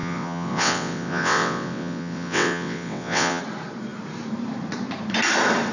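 Heavy plate-loaded dumbbells clanking in sharp, separate metal knocks a second or more apart during a dumbbell bench press. A louder rushing burst comes about five seconds in, over a steady low hum.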